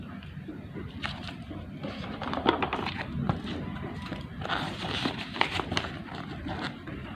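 Smartphone box packaging being handled during unboxing: plastic and paper crinkling and rustling, with small irregular clicks and taps. The louder clicks come about two and a half seconds in and again between four and a half and five and a half seconds in.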